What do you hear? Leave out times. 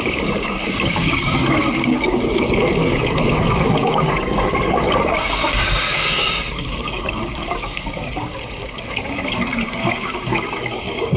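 Underwater sound of scuba divers breathing through regulators, heard through a camera's underwater housing: a steady gurgling water hiss.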